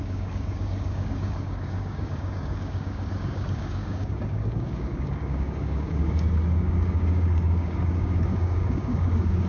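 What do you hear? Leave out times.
A motorboat engine running steadily at low speed, with a low, even hum.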